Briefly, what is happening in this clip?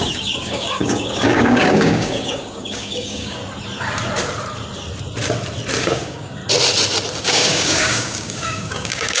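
A flock of desi chickens clucking.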